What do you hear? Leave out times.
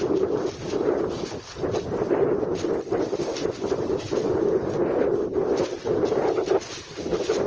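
Footsteps crunching over dry leaves and twigs while hiking through woods, with camera handling noise and many small clicks and snaps.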